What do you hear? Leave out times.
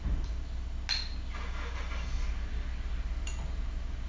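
A ceramic tea strainer lightly clinking against glass tea pitchers.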